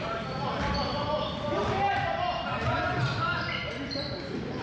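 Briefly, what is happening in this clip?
Basketball being dribbled and bouncing on a hardwood gym floor, with short high sneaker squeaks and players calling out, all echoing in a large gymnasium.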